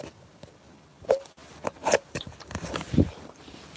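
Handling noise right on a phone's microphone: several sharp knocks and rustles, the loudest a little over a second in, and a dull thud about three seconds in.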